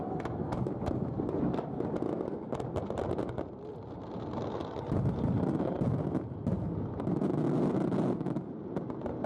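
Aerial fireworks bursting, with a dense run of sharp pops throughout and a few heavier booms a little past halfway.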